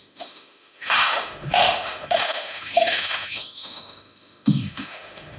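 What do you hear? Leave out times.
Cardboard being torn by hand as the inner core of a filament spool is ripped out: about half a dozen short tearing and cracking rips, separated by brief pauses.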